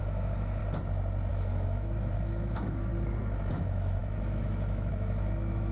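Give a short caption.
John Deere 320 skid steer loader's diesel engine running steadily as it drives across the yard: a constant low drone, with a higher tone that comes and goes.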